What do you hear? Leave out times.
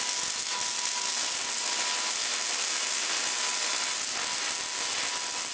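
A Millermatic 211 MIG welder running .030 wire on mild steel.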